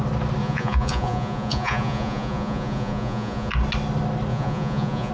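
Computer keyboard and mouse clicks: a few short clicks, some in quick pairs, about a second in, near two seconds and near four seconds, over a steady low hum.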